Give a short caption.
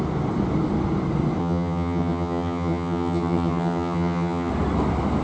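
TEM18V diesel shunting locomotive approaching at low speed, its diesel engine running with a steady low rumble that grows a little louder as it nears.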